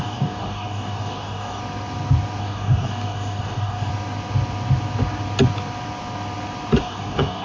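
Steady electrical hum on the recording, with a few soft low thumps, then several sharp computer clicks in the last few seconds as a text field is selected and cleared.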